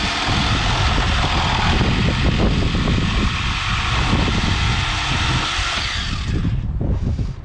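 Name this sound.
jigsaw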